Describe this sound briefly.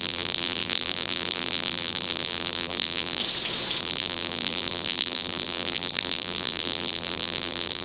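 Steady rain falling in a rainstorm, an even hiss.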